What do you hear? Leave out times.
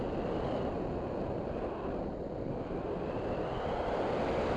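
Vittorazi Easy 100 two-stroke paramotor engine running under wind rush, a thin whine in it rising and falling a few times with the throttle.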